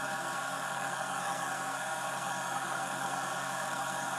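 Miniature metal lathe running at a steady speed, its electric motor and belt drive giving a constant whine and hum.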